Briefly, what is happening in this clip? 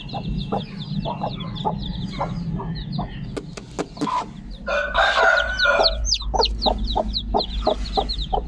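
A mother hen clucking over her chicks, mixed with the chicks' high peeping.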